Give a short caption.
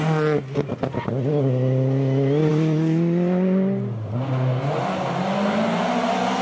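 Rally2 cars at full attack on a tarmac stage, several passing one after another. Their turbocharged four-cylinder engines rev hard, the pitch climbing through each gear and dropping sharply at every shift and lift-off.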